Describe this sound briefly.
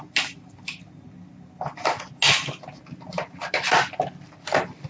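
Hockey card pack packaging being torn open and handled: irregular crinkles, rustles and small snaps of wrapper and cardboard, some of them sharp.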